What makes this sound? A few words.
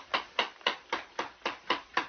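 carpet extractor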